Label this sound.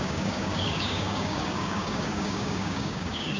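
birds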